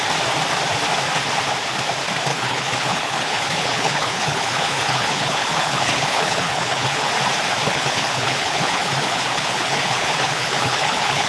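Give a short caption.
Small waterfall spilling over rocks into a stream, a steady rush of water.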